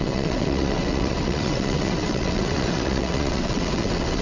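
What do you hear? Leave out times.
UH-60 Black Hawk helicopter running, heard from its open cabin door beside the door gun.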